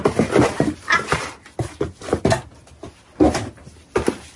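Cardboard shipping box being opened and handled: flaps and cardboard rustling and scraping in short, irregular bursts, with one sharp knock a little under three and a half seconds in.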